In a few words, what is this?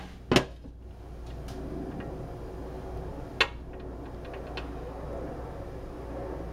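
handling knocks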